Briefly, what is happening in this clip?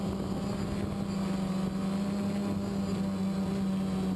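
Motors and propellers of a small RC aircraft heard from the camera it carries.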